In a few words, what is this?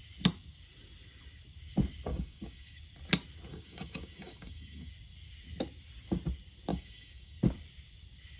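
wrench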